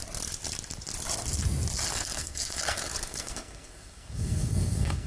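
A baseball card pack's wrapper being torn open and crinkled, a dense crackling that lasts about three and a half seconds. A shorter, softer rustle follows near the end as the cards are handled.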